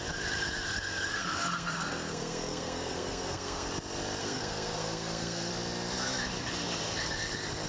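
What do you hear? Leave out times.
A Sodi RX-250 kart's small engine, heard onboard, rising in pitch as it accelerates out of the corners and falling off as the driver lifts for the next turn, several times over.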